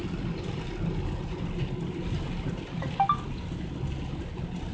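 Steady low road and engine rumble heard inside a car's cabin while driving in the rain, with a short higher-pitched chirp about three seconds in.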